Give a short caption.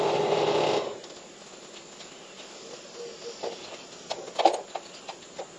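Branson 2515h tractor's diesel engine idling steadily.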